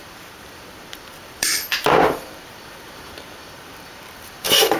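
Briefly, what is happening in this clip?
Light handling of a pin and a plastic model part on a worktable.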